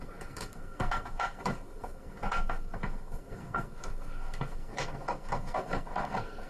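Screwdriver backing a screw out of the plastic rear case of an Amstrad PCW9256 monitor unit: a run of light, irregular clicks, several a second.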